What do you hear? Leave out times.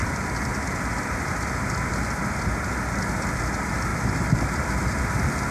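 Steady road and wind noise inside a moving car: tyres and air rushing, with a few small knocks and ticks.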